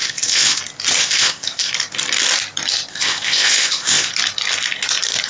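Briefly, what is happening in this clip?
Crinkling plastic packaging of a Kiibru foam squishy, squeezed and kneaded in both hands: a continuous run of irregular crackles.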